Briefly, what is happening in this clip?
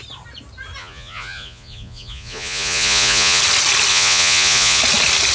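Chickens clucking.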